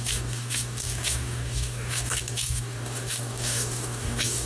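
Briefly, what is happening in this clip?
Raw ground-beef meatloaf mixture being patted and squeezed into a loaf between hands in disposable plastic gloves.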